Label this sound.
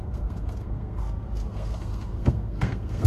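car interior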